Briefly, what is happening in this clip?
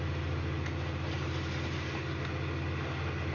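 V/Line A Class bulldog-nose EMD diesel locomotive departing with passenger carriages.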